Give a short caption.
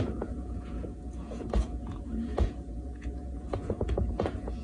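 Irregular small clicks, taps and scratches of a thin repair tool against iPhone 6s parts as the phone is taken apart for a screen replacement, over a steady low hum.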